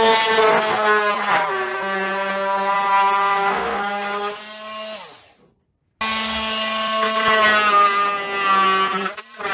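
Cordless oscillating multi-tool cutting a plastic hydrofoil fin: a steady high buzz that drops slightly in pitch about one and a half seconds in as the blade bites. It stops abruptly about halfway, then runs again.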